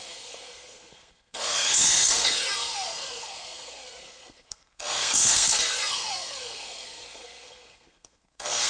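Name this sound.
miter saw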